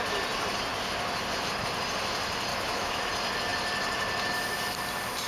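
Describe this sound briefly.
Mobile cranes' diesel engines running steadily.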